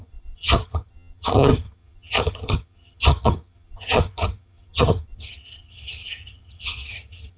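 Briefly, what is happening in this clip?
Pestle crushing and grinding grains in a mortar.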